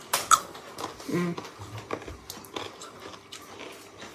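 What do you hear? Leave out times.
Someone chewing a crunchy fermented dill pickle carrot.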